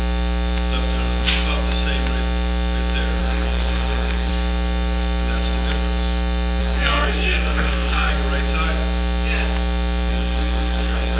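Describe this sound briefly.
Steady electrical mains hum, a low constant buzz with a stack of overtones, with a few faint brief sounds under it now and then.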